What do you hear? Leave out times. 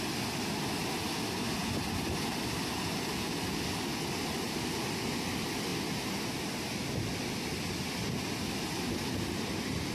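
Floodwater pouring over a low weir and churning white below it: a steady, loud rush of falling water.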